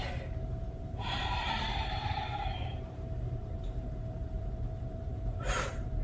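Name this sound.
breathing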